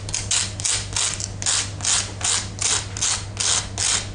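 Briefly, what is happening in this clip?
Kitchen counter work.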